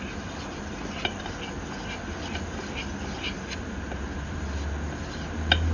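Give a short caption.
Scattered light clinks and taps of kitchen utensils against dishes, about eight in all.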